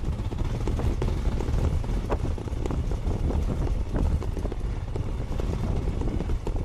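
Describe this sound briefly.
Royal Enfield Himalayan motorcycle riding over a rutted dirt trail: a steady low rumble with frequent irregular knocks and rattles as the bike jolts over the bumps.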